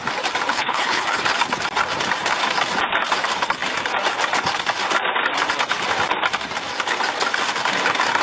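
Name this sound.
well pulley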